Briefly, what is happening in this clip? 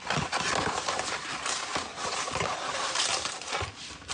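Cardboard snack-cake box being torn open by hand: a run of sharp, irregular rips and crinkles of packaging.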